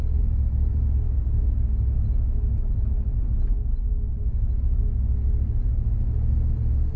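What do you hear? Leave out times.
SUV driving at a steady pace: an even low road rumble with a steady engine hum.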